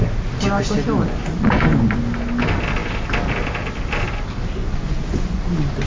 wooden corridor with sliding doors, squeaking wheelchair, people, rain
gardens sonority